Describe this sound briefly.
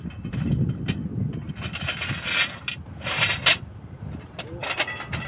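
Steel anchor bolts and a steel template plate scraping and clanking against a rebar cage as they are shifted into place, in several short bursts over a steady low rumble.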